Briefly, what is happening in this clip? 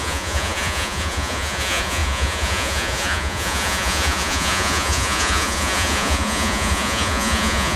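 Loaded coal train of hopper cars rolling past, wheels clacking and a thin steady wheel squeal on the curve. Over it the diesel rumble of a Canadian Pacific GE AC4400CW locomotive working mid-train grows steadily louder as it comes close.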